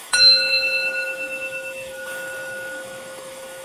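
A meditation bell of the bowl type, struck once about a third of a second in. Its clear, bell-like ring fades slowly, and a faint tone is still sounding at the end.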